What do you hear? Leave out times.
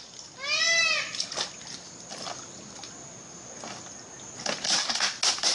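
American alligator's jaws crunching through a turtle's shell: sharp cracks.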